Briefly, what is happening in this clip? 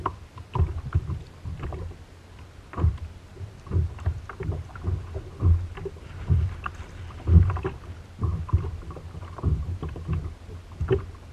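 Small waves slapping and lapping against the hull of a sit-on-top kayak in irregular low thuds.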